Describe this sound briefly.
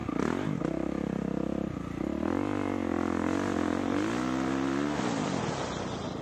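Dirt bike engine being ridden hard on a trail, its pitch repeatedly rising and falling as the throttle is worked and gears change.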